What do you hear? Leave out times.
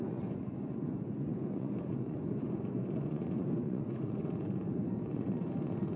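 Cabin noise of an Airbus A330-300 taking off: the twin jet engines at takeoff power make a loud, steady roar with a steady whine above it, continuing unchanged through liftoff into the initial climb.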